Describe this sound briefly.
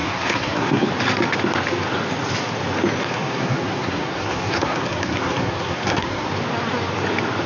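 An insect buzzing close by.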